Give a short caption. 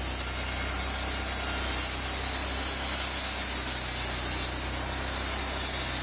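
Wood-Mizer portable bandsaw mill's engine idling with a low rumble.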